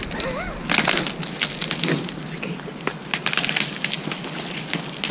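Thin ice on a frozen puddle crackling and ticking under a person's boots: many short, sharp cracks at irregular intervals.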